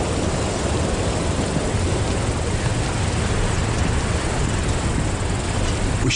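Outdoor insect ambience: a faint, steady high-pitched insect drone over a soft hiss. Near the end comes a short, loud rattling buzz of rapid pulses lasting about half a second.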